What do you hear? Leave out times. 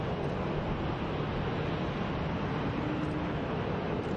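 Boeing 737-500 jet engines running as the airliner rolls and taxis, a steady rumble with a low hum.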